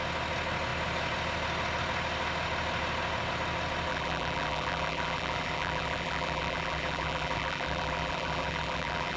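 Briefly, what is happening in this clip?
An engine idling steadily, an even, unchanging drone with no revving.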